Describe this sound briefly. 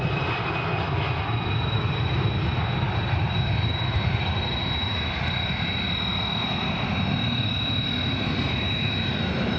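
Jet airliner's engines at takeoff thrust.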